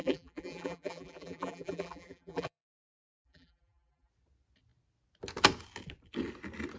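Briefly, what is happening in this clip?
Cardboard display box doors being pulled open and small plastic blister packs handled.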